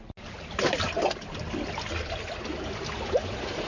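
Water splashing and trickling as a hand holds a caught fish down in a shallow rock pool to release it, with a few sharper splashes about a second in.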